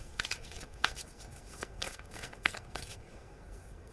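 A deck of tarot cards being shuffled by hand, heard as an irregular run of soft card slaps and clicks.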